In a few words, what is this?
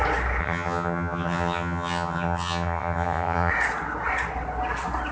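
handling noise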